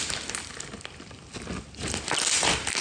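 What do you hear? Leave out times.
Hands kneading and squeezing slime loaded with foam beads, glitter and tinsel: irregular bursts of sticky, crackly squishing.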